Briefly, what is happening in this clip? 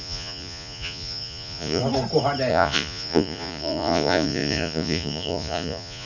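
Crickets chirping in a steady pulsing trill throughout.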